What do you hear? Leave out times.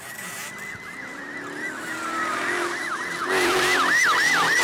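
Police car siren: a slow wail.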